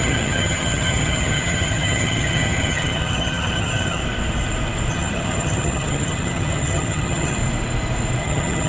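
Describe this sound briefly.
Class 401 ICE (ICE 1) high-speed train creeping slowly past as it arrives, its rumble carrying thin steady high-pitched tones.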